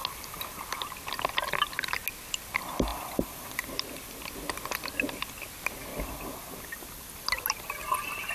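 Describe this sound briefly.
Underwater sound of a diver's scuba gear.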